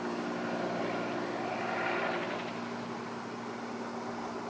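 Light two-bladed helicopter flying overhead, a steady drone of engine and rotors that swells slightly about two seconds in.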